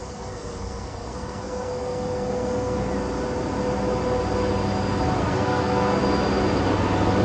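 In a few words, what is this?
diesel locomotive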